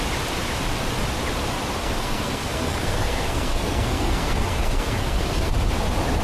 Kampenhout, Belgique - Un chemin campagnard aligné sur un aéroport
Balayée par le vent, la Schoonstraat (Kampenhout) s'accorde parfois sur le son d'un avion
Matériels utilisés : Zoom H6 + Micro Omni
Temps : Clair, ensoleillé
Kampenhout, Belgium, 29 September 2015